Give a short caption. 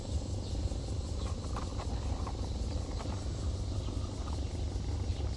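Insects chirring steadily in a high, even drone, over a low steady rumble.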